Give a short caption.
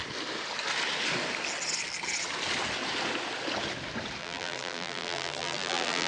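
Waves washing steadily against jetty rocks, a constant hiss of surf.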